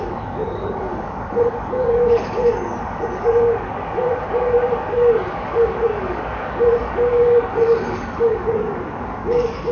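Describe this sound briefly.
A loud pigeon cooing, its low call repeated in phrase after phrase, over a steady hum of distant traffic, with a few faint small-bird chirps.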